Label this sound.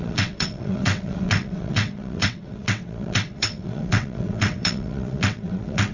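blacksmith hammer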